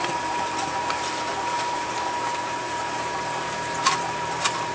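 Steady faint hiss with a thin, steady high whine, broken by two light clicks about four seconds in as fingers work parts loose inside an Xbox 360's metal chassis.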